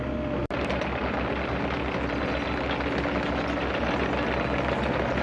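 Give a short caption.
Tracked excavator's diesel engine running steadily while the machine carries a set of skid steer pallet forks.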